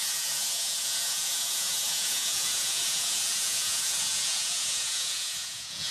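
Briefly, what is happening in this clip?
LMS Ivatt Class 2MT 2-6-2T steam locomotive 41312 starting away.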